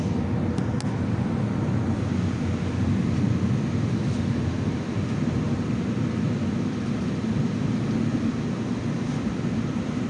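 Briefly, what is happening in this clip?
Metro train running between stations, heard from inside the carriage: a loud, steady rumble.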